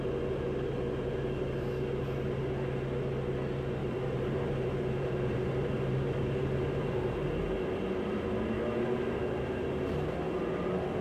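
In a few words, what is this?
bus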